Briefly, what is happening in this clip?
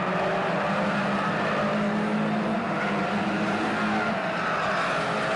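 Several stock car engines running together as a pack races round the oval, a steady engine drone with some engine notes rising and falling.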